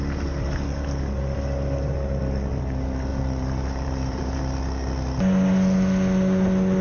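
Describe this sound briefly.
Outboard motor driving a small boat at speed.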